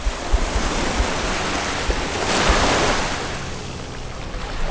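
Small waves washing onto a sandy beach, one swelling up about two and a half seconds in, with wind buffeting the microphone.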